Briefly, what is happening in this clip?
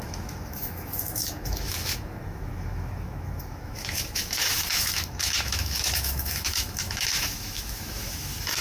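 Protective plastic film being peeled off a clear Lexan polycarbonate window pane, giving an irregular crackling, tearing sound with scattered small clicks.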